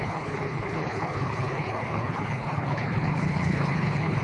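Steady low hum of an idling vehicle engine, swelling slightly about three and a half seconds in.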